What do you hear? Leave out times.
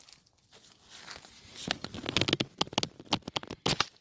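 Dry leaves, twigs and branches rustling and crackling irregularly as someone pushes through dense brush.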